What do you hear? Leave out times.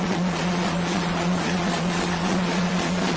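Corn puff snack extruder running in production: a loud, steady drone with a constant hiss over it.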